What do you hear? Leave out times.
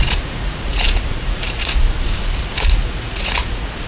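GAN 11 M Pro magnetic speedcube being turned by hand.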